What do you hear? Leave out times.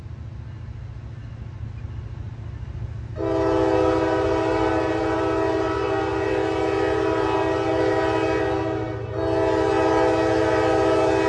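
Diesel freight locomotive's multi-note air horn sounding for a grade crossing.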